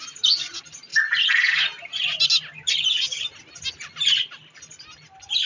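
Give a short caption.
A flock of zebra finches and budgerigars calling over one another: a dense, continuous chatter of short high chirps.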